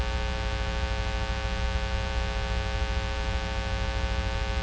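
Steady electrical hum with a stack of evenly spaced buzzing overtones, and nothing else.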